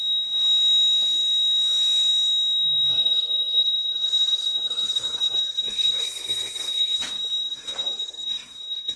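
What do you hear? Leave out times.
A steady, high whistle, the low-pressure warning whistle of a compressed-air breathing apparatus, signalling that the cylinder is running low.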